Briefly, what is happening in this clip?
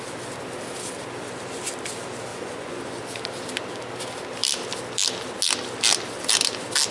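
Hand socket ratchet, freshly refurbished, being worked back and forth so its pawl clicks in short quick runs.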